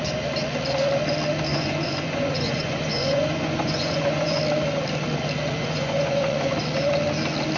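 Bobcat E45 mini excavator's diesel engine running steadily, with a whine that slowly rises and falls as the machine works.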